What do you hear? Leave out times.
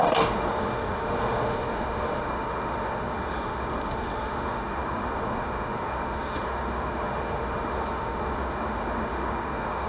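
Steady background hiss with a few sharp clicks and taps from hands working fly-tying tools and materials at the bench.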